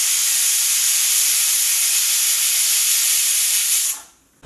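Stovetop pressure cooker whistling: steam escaping past its weight valve in a loud, steady hiss that dies away about four seconds in. The whistle marks the chicken cooking under pressure, one of the four whistles counted to time it.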